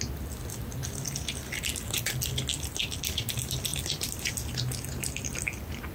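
Cat chewing and licking at a piece of liverwurst: faint, quick wet smacks and clicks. They start about one and a half seconds in and stop shortly before the end.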